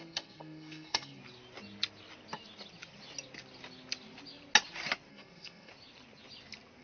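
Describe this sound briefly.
Metal spoon clinking and scraping against plates in short, scattered knocks.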